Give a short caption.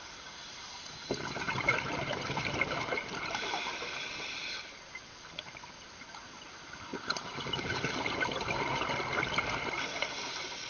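Scuba diver breathing through a regulator underwater.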